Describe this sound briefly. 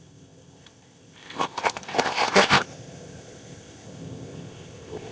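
Hard plastic toys cracking and crunching under a car tyre.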